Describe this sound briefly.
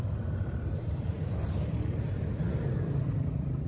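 ATV engines running, their pitch rising and falling several times as they rev, over a constant low rumble.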